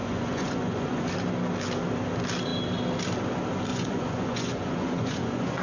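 Steel spatulas striking the metal cold plate of a rolled-ice-cream maker, about seven sharp taps each less than a second apart, as ingredients are chopped or spread. A steady low hum runs beneath and stops about five and a half seconds in.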